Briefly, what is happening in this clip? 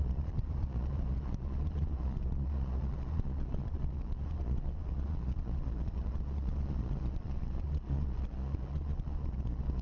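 Wind noise from airflow buffeting the microphone of a camera mounted on an unpowered hang glider in flight: a steady, loud low rumble with no engine and no breaks.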